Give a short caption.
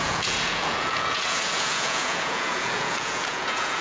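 Ice hockey play in an arena: skates scraping the ice and several sharp clacks of sticks and puck over steady crowd noise.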